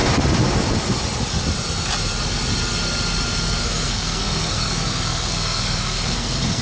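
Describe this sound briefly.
BMW M50B20 2.0-litre inline-six running steadily at idle after a major overhaul, heard close up with the bonnet open.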